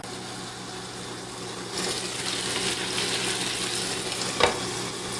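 Bacon frying in a pan, an even sizzle that swells about one and a half seconds in, with one sharp click near the end.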